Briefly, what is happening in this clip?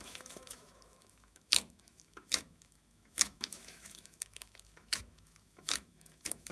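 Hands kneading, poking and stretching a large mass of glossy slime mixed with foam beads.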